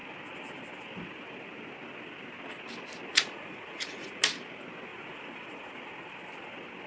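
Colour pencil scratching lightly on paper as the lips are shaded, over a faint steady hiss, with two sharp clicks about three and four seconds in.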